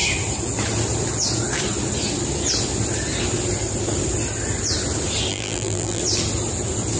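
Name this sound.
bird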